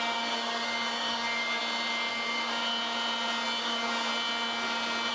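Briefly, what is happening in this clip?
Popcorn vending machine running while it makes a batch of popcorn: a loud, unchanging electric drone, a low hum with several high whining notes above it.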